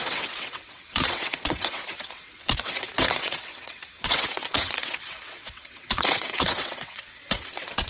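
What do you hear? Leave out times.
Machete chopping the sharp spines off a red-spined Dayak durian, blade on husk and spines.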